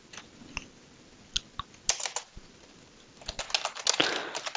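Typing on a computer keyboard: a few scattered key presses, then a fast run of keystrokes from about three and a half seconds in.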